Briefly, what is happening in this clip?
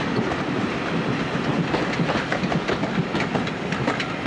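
A steam-hauled passenger train passing close by on a curve. The sound builds as it nears.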